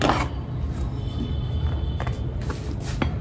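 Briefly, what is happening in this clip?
Soft rubbing and scraping as slices of paneer are laid onto a ceramic plate and pressed into a wet garlic-chilli marinade.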